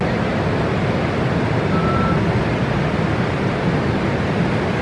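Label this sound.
ocean surf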